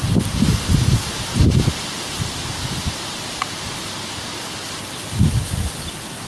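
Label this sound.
microphone rumble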